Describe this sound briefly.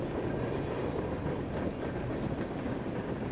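Freight cars of a long manifest train rolling past at steady speed: a continuous rumble with wheels clacking over rail joints. A few brief high-pitched wheel squeals come through now and then.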